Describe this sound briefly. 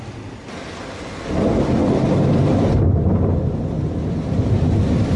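Thunder rumbling over steady heavy rain.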